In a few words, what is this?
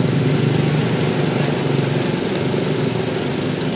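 engine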